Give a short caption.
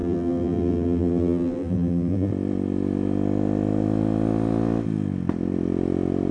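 A Sinnis Blade trail motorcycle's engine running under way, heard from the rider's helmet. Its pitch rises under throttle and falls back several times as the rider shifts gear and eases off on the lane.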